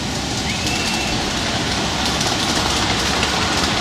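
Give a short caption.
G-scale model cog train running along garden track.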